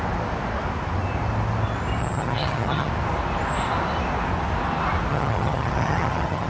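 Steady outdoor background rumble with a low hum, and faint distant voices.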